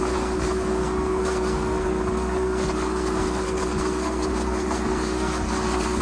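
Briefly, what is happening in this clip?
High-pressure drain jetter's engine-driven pump running steadily with a constant hum, with water spraying from the pipe fitting as the jetting hose works to clear a blocked drain.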